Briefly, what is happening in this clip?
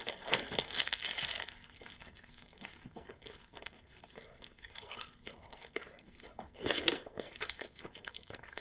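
A person biting into and chewing a big breakfast burger built on a lightly toasted everything bagel.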